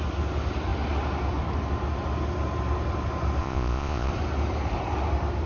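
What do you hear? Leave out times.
Steady low rumble of road traffic and a distant diesel locomotive approaching along the tracks.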